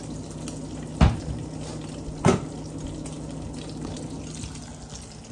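Bacon sizzling steadily in a frying pan on an electric stove, with two sharp knocks, one about a second in and another about a second later.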